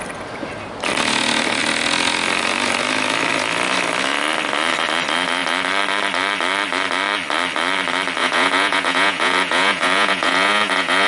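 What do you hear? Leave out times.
1950s Mills 1.3 cc model diesel engine being hand-flicked by its propeller: a few single pops.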